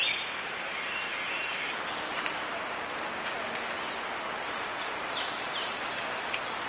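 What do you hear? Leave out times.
Woodland ambience through a trail camera's microphone.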